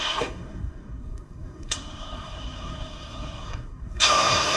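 A small electric motor whines steadily in bursts. It stops just after the start, runs again more quietly for about two seconds, and comes back louder near the end.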